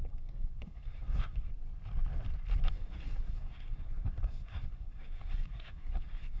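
Wind rumbling on the microphone and water sloshing and splashing against a kayak on choppy water, with irregular clicks and splashes as a spinning reel is cranked in on a hooked striped bass.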